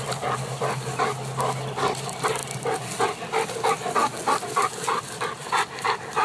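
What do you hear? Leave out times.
Weimaraner panting hard from chasing balls.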